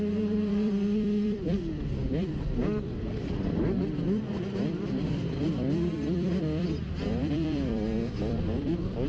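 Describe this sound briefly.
Off-road motocross bike engines revving hard at a race start, the onboard bike's engine loudest, its pitch climbing and dropping again and again with throttle and gear changes, other bikes running close by.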